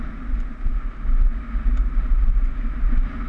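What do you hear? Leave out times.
Downhill mountain bike riding fast over a dirt trail: wind buffeting the GoPro's microphone and tyres rolling on the dirt, with frequent knocks and rattles as the bike hits bumps and roots.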